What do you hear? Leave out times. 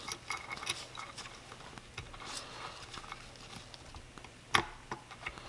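Camshaft and cam chain being worked out of a Yamaha YZ250F cylinder head by hand: light metallic clinks and chain rattles.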